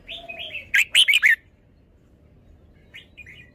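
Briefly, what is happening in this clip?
Caged red-whiskered bulbul singing.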